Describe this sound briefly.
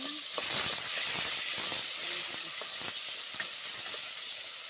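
Tomato, onion and garlic sizzling steadily in hot oil in an aluminium cooking pot, with a utensil now and then clicking and scraping against the pot as they are stirred.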